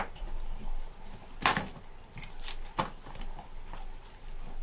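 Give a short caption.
Loose stones clacking and knocking against each other as they are set down and stacked around the foot of a bamboo post. The knocks are irregular, some coming in quick clusters and some with a dull thud.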